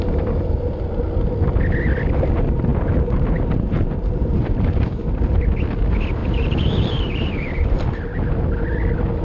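Wind rushing and buffeting over the microphone of a camera mounted on a road bike descending at speed, with a steady low hum. A faint high whine rises and falls in pitch between about five and a half and eight and a half seconds in.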